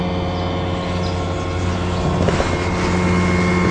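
Steady motor hum with an even low drone and several steady higher tones; about two and a half seconds in, a higher whine joins in and holds.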